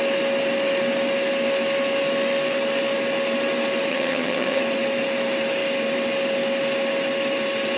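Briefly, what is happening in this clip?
Upright carpet washer running, its motor giving a loud, steady whine over a rush of air, while its hose and handheld wash tool are worked over an upholstered bed base.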